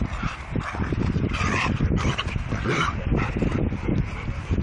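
A cocker spaniel and a black-and-white mixed-breed dog play-fighting, with short barks and yips about two and three seconds in, over low thumps and scuffling.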